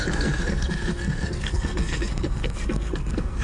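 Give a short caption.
Two men laughing hard, in quick repeated bursts inside a car.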